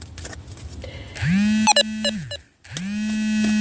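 A person's voice holding two long, level "ummm" hesitation hums at one steady pitch, each about a second long. The first starts about one and a half seconds in, and the second follows after a short pause.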